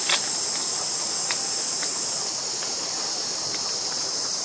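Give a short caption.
Steady high-pitched chorus of forest insects, with a few faint clicks and snaps of twigs or leaves.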